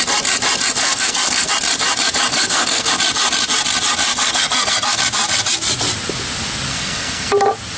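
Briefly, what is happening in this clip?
Hand saw cutting through a green bamboo stalk resting on a wooden board: rapid back-and-forth strokes with the teeth rasping through the bamboo, pausing briefly a few times.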